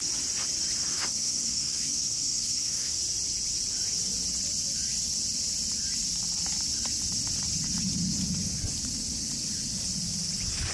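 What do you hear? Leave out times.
Steady high-pitched drone of insects, with light rustles and clicks in the grass.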